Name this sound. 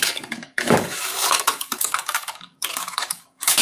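plastic bottle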